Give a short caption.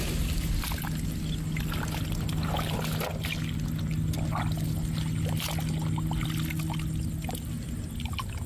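Gloved hands groping through thick mud and shallow muddy water, sloshing and squelching, with a few sharp wet splats scattered through.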